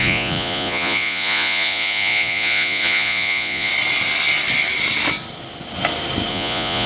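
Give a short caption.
Table saw motor winding up with a rising whine.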